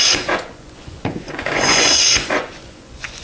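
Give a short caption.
Harbor Freight No 33 bench plane.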